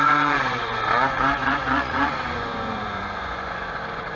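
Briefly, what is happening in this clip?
Tuned two-stroke scooter engine with a Stage6 Racing high-end kit, heard on board while riding, running a bit rich.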